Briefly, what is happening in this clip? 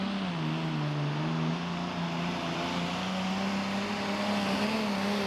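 Ford 9600 pro farm pulling tractor's diesel engine running flat out under the load of the pulling sled.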